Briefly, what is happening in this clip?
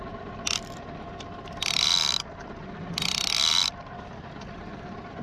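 Conventional fishing reel's clicker ratcheting in four short spurts as line is let out to send a fish down on a descending device. The two later spurts are the longest and loudest.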